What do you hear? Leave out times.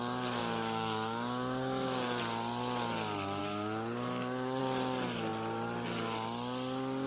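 Brush cutter's small petrol engine running at high revs, its pitch dipping and recovering over and over as the saw-toothed metal blade bogs in dense grass and weeds. Over it runs a grainy hiss of grass being cut and thrown.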